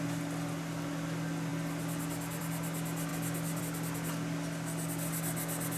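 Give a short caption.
Coloured pencil shading on textured paper: a fine, rapid scratching of short back-and-forth strokes over a steady low hum.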